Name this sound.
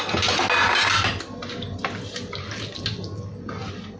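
steel dishes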